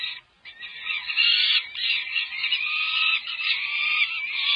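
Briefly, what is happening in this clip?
Peregrine falcon chicks, about five weeks old, giving harsh, raspy food-begging screams at a feeding. The calls come in an almost unbroken chain of short bursts with only a couple of brief pauses.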